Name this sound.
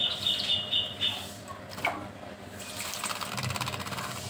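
bird bathing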